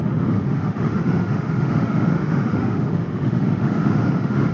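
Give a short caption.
Royal Enfield Continental GT 650's 648 cc parallel-twin engine running steadily at road speed, mixed with wind noise on the helmet-mounted microphone.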